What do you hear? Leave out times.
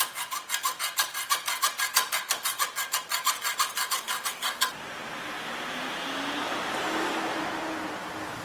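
Hacksaw cutting through a steel chain link clamped in a bench vise.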